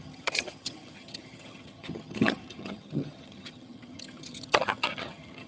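Scattered clicks and knocks with keys jangling as someone climbs into a car's driver's seat, with a dull thump about two seconds in and another just after.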